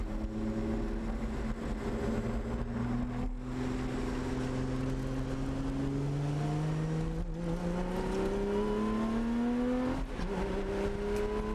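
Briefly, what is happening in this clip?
The supercharged V6 engine of a 2020 Lotus Evora GT running on the move. Its pitch holds mostly steady with small rises and dips.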